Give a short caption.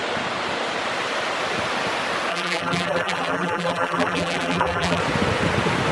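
Waterfall rushing steadily, thin streams of water splashing down a rock face into a pool, with wind buffeting the microphone in uneven low rumbles.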